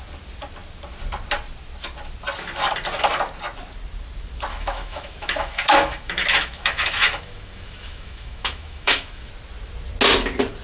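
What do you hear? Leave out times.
Scattered metallic clicks, clinks and knocks of hand tools and bicycle parts being handled during work on a bicycle's rear wheel.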